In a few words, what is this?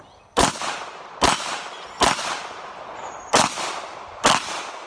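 pistol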